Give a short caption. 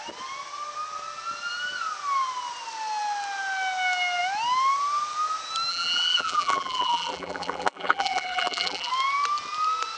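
Sirens of a column of fire service vehicles wailing.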